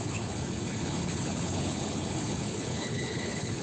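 Heavy tanker trucks driving on a wet road: a steady low engine rumble under even tyre noise, with a thin high squeal about three seconds in.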